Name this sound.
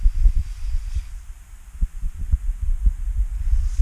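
wind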